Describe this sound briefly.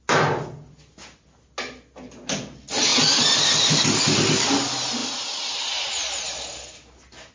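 A 6.3-amp corded electric drill, driving a socket adapter, cranks over the 1959 Mitsubishi Silver Pigeon's 125 cc engine.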